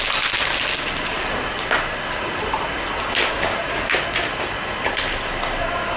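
Baked phyllo pastry crackling faintly as it is broken apart by hand and eaten, with soft chewing. A quick cluster of small crackles at the start, then single crackles about once a second.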